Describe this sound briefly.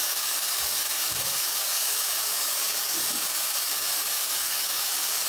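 Onion, tomato and dried red chillies sizzling in oil in a kadai: a steady, even hiss.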